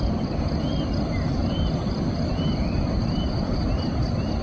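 Countryside ambience: a bird repeating a short, high, arched chirp about twice a second over a steady high insect drone and a low background rumble.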